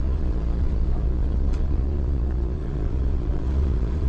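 Small sightseeing boat's engine running steadily under way, a low drone heard from inside the cabin.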